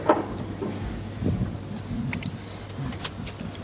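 Hushed snooker arena between shots: quiet room tone with a steady low hum, faint small movements, and one short knock about a third of a second in.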